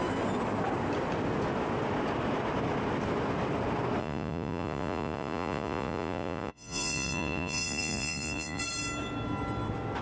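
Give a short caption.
Electric streetcar rolling past close by.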